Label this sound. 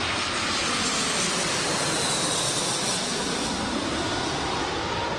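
airliner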